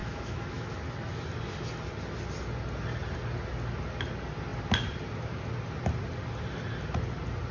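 Small wooden rolling pin rolling crescent-roll dough on a floured wooden cutting board: soft rubbing over a steady low hum, with a few light clicks and knocks, the sharpest about four and a half seconds in.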